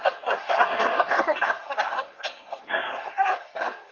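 Indistinct conversation among several people, with chuckling and light laughter.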